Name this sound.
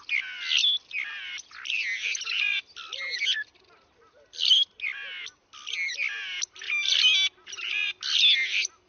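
shrike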